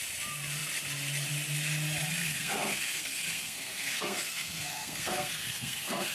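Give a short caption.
Narrow-gauge steam tank locomotive Douglas, running as Duncan, starting away: steam hisses from the cylinders and grows steadily louder.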